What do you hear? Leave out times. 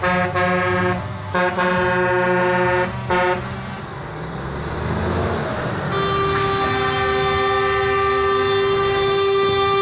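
Truck air horns sounding over passing trucks' diesel engines: a string of short and longer blasts with several notes at once.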